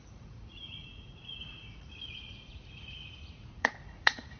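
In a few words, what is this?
knocks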